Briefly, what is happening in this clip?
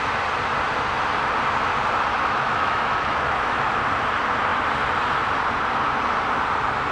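New Holland CR10.90 combine harvester running under load while cutting and threshing wheat: a steady, loud machine drone.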